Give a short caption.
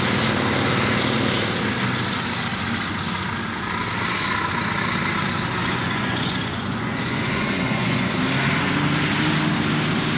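Caterpillar 637 twin-engine scrapers' diesel engines running hard under load as the scrapers load dirt in the cut, a steady heavy engine note that dips slightly and rises again as the machines pass.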